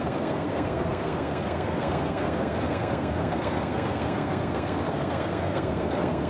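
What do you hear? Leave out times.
Electric commuter train crossing a steel truss railway bridge: a steady, loud running noise of the wheels on the rails and the steel span.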